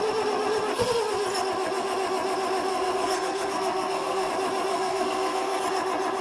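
Starter cranking the Satoh S650G tractor's Mazda 1.0 L four-cylinder gasoline engine steadily without it catching, a sign of no spark, as the owner finds right afterwards.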